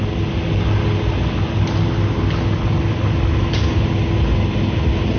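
Steady low hum in a large hall, with three faint sharp clacks of bamboo shinai striking during kendo sparring, about one and a half, two and a half and three and a half seconds in.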